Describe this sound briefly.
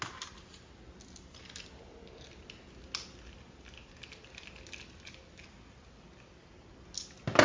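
Scattered small clicks and taps of metal bag hardware being handled: tiny screws set into the back plate of a grommet and driven with a small screwdriver.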